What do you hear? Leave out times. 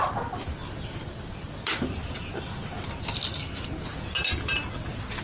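A spoon clinking against a plate and bowl during a meal, with crisp bites of a raw green vegetable.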